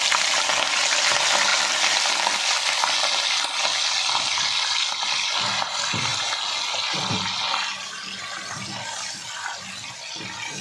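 Frozen chicken pieces sizzling hard in hot oil in a non-stick wok as they are stirred with a spatula. The sizzle dies down noticeably about seven and a half seconds in as the cold meat cools the oil.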